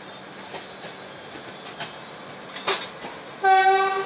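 Train running slowly with LHB coaches, wheels clicking now and then over rail joints and points over a steady rolling noise. About three and a half seconds in, a locomotive horn sounds one loud, steady note for almost a second.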